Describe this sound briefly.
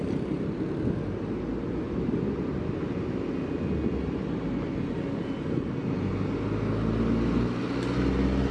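Doosan DX300LCA hydraulic excavator's diesel engine running under load while it works its boom and bucket.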